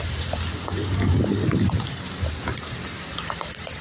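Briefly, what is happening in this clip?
Rain falling, with scattered sharp drops tapping close by over a low steady rumble.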